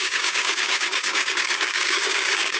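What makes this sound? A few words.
bait bucket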